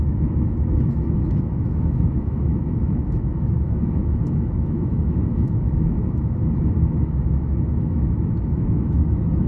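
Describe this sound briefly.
Steady low rumble inside a jet airliner's cabin as it taxis, the engines running at low power, with a faint steady whine above the rumble.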